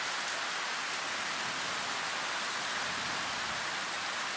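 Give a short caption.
Loud, heavy tropical rain falling steadily.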